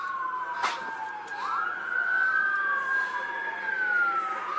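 Two emergency-vehicle sirens wailing out of step, each swooping up quickly and falling slowly in pitch, with a single sharp click just under a second in.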